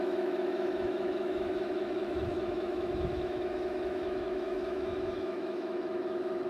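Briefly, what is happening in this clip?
Tamiya 1/16 full-option radio-controlled Tiger I tank driving on grass, giving a steady engine-like drone that holds one pitch throughout.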